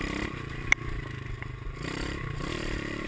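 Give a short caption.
Pit bike's small four-stroke single-cylinder engine revving up and easing off again and again while riding a rough dirt trail, with clattering and sharp knocks from the bike over the bumps.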